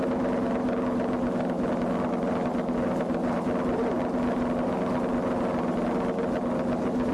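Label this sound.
outboard motor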